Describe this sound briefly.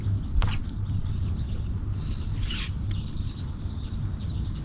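Wind buffeting the microphone at a pond's edge, with faint bird chirps.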